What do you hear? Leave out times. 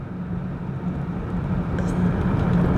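Car engine and road noise heard from inside the cabin while driving, a steady low rumble that grows steadily louder.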